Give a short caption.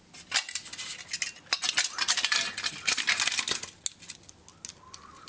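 A wrench clicking and clinking against metal as screws are driven through a steel sink bracket into nylon wall dowels, in close rapid bursts of clicks.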